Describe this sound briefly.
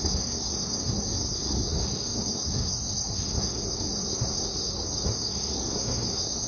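Crickets trilling in a steady, continuous high-pitched chorus.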